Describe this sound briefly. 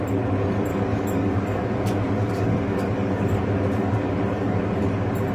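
Red lentils poured into a pan of boiling water, the water bubbling with faint scattered pops over a steady low hum.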